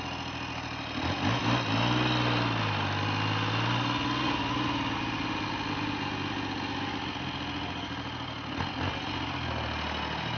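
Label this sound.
motorcycle engine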